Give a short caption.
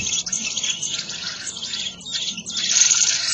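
Common blackbird nestlings begging for food at the nest: high, hissing calls in many short bursts with brief breaks between.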